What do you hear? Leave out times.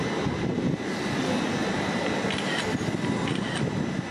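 Steady mechanical hum and rumble of a GWR Class 802 train, with a faint high whine held throughout.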